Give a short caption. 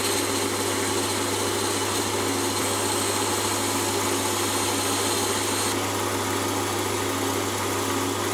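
Sieg C3 7x14 mini lathe running steadily, its spindle turning a pulley blank, with a constant hum from the motor and drive.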